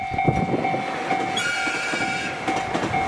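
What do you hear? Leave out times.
Diesel limited express train passing at speed, its wheels clattering over the rail joints, with two short horn blasts as it leaves the tunnel.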